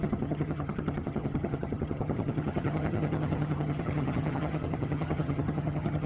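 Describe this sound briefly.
Helicopter with a two-bladed main rotor, the rotor beating in rapid, even pulses over a steady low engine hum as it hovers low and sets down on its skids.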